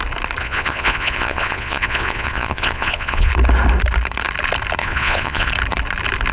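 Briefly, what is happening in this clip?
Heavy rain pattering steadily on a motorcycle-mounted camera, over a low rumble from the motorcycle and the wind.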